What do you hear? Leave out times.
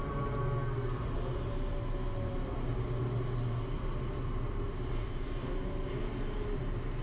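Ship's deck crane machinery running steadily, heard from its operating cab, with a whine that rises and falls several times as the crane is worked on its levers.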